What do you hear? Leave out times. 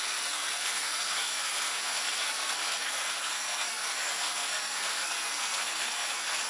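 Steady, loud engine and rotor noise of a helicopter, recorded aboard.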